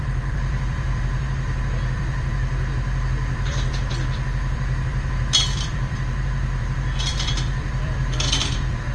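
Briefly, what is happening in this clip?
Bucket truck engine running steadily at an even idle.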